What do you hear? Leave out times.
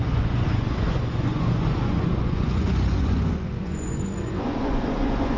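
Road traffic noise: a steady rumble of vehicle engines running and passing, with a low engine hum.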